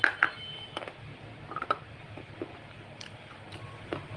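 Close-up eating sounds: a person biting and chewing food, with several sharp wet mouth smacks and clicks at irregular intervals, the loudest just after the start.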